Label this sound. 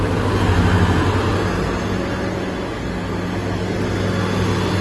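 vacuum cleaner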